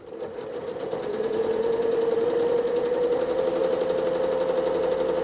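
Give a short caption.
Janome Horizon 7700 sewing machine stitching free-motion quilting.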